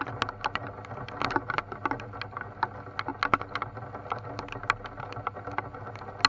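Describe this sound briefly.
Raindrops tapping irregularly on the car's roof and windscreen, heard from inside the car.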